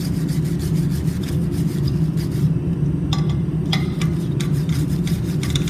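A wire brush scrubbing back and forth over a hot mild steel leaf hook, in quick repeated rasping strokes. A steady low hum runs underneath.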